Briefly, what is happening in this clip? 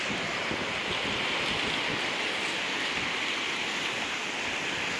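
Steady wash of ocean surf breaking and running up a rocky shore.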